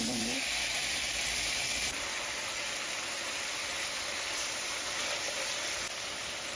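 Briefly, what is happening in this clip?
Raw chicken strips sizzling in hot oil in a non-stick frying pan.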